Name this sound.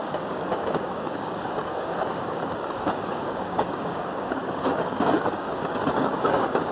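river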